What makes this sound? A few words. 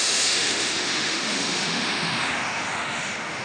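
jet turbine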